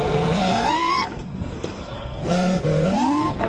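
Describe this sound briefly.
FPV racing quadcopter's brushless motors and propellers whining, the pitch sweeping up and down again and again as the throttle is punched and let off.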